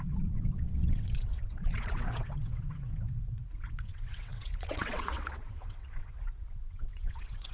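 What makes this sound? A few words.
canoe paddle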